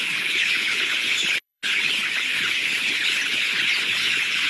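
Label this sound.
chicken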